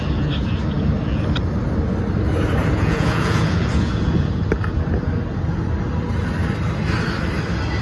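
Double-stack intermodal freight train passing close by: the loud, steady rumble and clatter of steel wheels on rail under loaded well cars. A couple of brief, sharp metallic sounds cut through about one and a half and five seconds in.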